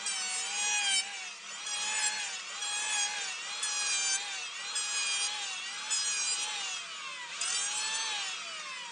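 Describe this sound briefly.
Makita DHS900Z 36 V brushless cordless circular saw cutting wood.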